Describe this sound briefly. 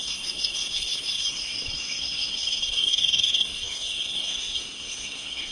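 Forest insect chorus: a steady high-pitched trill.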